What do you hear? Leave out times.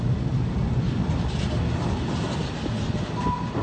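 Container freight train's loaded flat wagons rolling past close by: a steady low rumble of steel wheels on the rails with scattered clicks and clatter.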